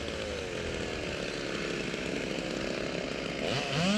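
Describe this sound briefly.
A small motor whining, its pitch sweeping up and down over and over.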